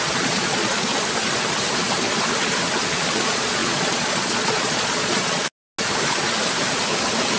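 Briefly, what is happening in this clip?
Waterfall pouring down a rock face onto boulders: a steady, even rush of water.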